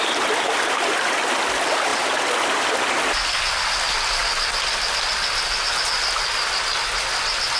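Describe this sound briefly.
Steady rushing of running water.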